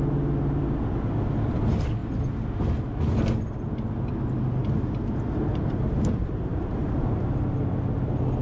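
Car being driven: a steady engine hum over road noise. The engine note drops about half a second in and rises again near the end, with two short rushes of noise around one and a half and three seconds in.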